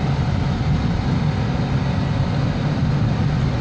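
Steady road and engine noise inside the cab of a vehicle driving along a road, an even low rumble with tyre hiss.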